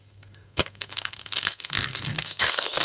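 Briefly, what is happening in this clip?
A foil Yu-Gi-Oh! Star Pack 2014 booster wrapper being torn open and crinkled by hand. A few light clicks come first.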